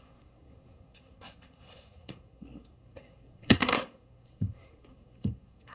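Handling noises of toy packaging: faint rustles and clicks, a brief loud rustle of a paper instruction sheet about three and a half seconds in, then two soft thumps.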